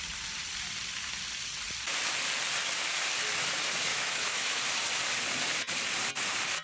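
Heavy rain hissing steadily on stone paving, with water spilling off a roof edge. About two seconds in, the hiss turns brighter and louder, and near the end it briefly dips a few times.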